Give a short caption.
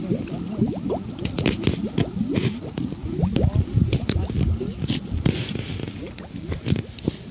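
Gas bubbling up through the shallow water of a mineral spring vent: a steady run of quick gurgling pops.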